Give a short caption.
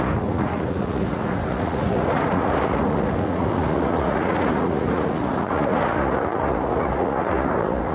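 Fighter jet engine noise from an air show demonstration: a loud, steady jet sound with a sweeping, phasing tone as the jet moves across the sky.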